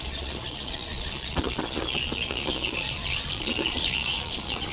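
Birds chirping in the background, a steady high twittering, with a few faint rustles of a woven plastic sack pressed by hand.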